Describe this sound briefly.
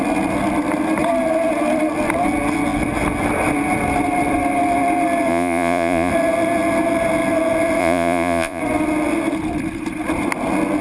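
Motorboat engine running steadily under way.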